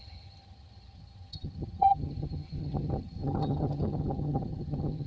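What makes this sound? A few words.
microphone noise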